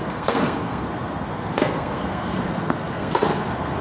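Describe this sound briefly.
Tennis rally.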